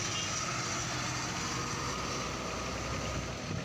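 Diesel tractor engine running steadily under load with tyre and road noise, as a tractor hauling a heavily loaded sugarcane trolley moves along close by.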